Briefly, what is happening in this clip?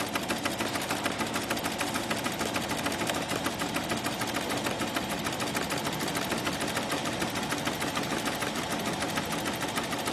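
BAI multi-needle commercial embroidery machine stitching a logo onto a baseball cap.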